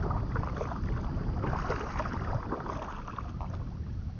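Wind buffeting the microphone as a steady low rumble, with water splashing and lapping around a kayak. The splashing is strongest near the start and again about two seconds in, and it eases off toward the end.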